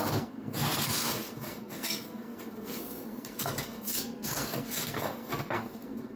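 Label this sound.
hand tools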